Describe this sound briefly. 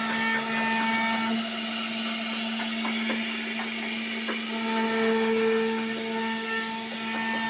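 CNC router spindle running steadily with the bit cutting into a wooden door panel.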